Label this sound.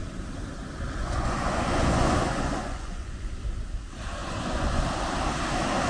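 ocean waves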